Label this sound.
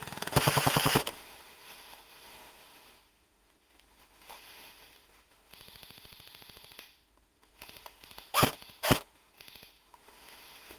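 airsoft gun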